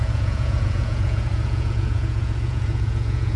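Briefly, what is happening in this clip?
1986 Porsche 911 Carrera's air-cooled 3.2-litre flat-six idling steadily after a cold start, heard over the open engine lid.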